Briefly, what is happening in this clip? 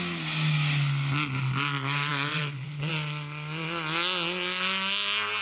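Citroën Saxo rally car's engine revving hard, the pitch rising and falling as it accelerates and lifts off.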